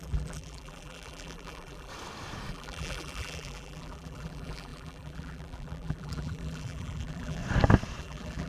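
Wind buffeting the microphone over small sea waves washing close by, with a brief louder rush about seven and a half seconds in.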